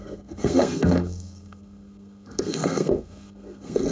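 Handling noise at the pipe outlet: three short rustling scrapes, each ending in a sharp tap, over a faint steady hum.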